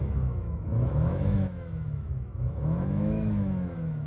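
A BMW's car engine being revved in park, its pitch rising and falling with each blip of the throttle, the longest rev climbing and falling back in the second half.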